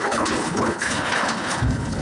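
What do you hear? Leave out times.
Handling of a kitchen faucet being fitted: its supply hoses scraping down through a freshly drilled hole in a wooden countertop, with irregular knocks.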